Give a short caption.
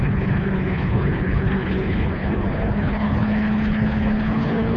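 Aprilia Tuono V4 1100 Factory's V4 engine running at road speed under heavy wind noise.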